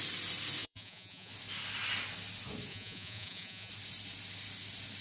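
Pressure cooker hissing steam as the cocido cooks. About a second in it cuts off abruptly, leaving a fainter steady hiss.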